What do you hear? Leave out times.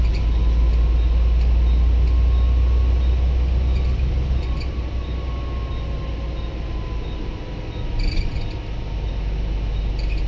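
Volvo B9TL double-decker bus's Euro 3 straight-six diesel heard from inside the passenger cabin while driving, its low drone rising and falling in pitch as the bus accelerates and changes gear, with a faint whine gliding up and down.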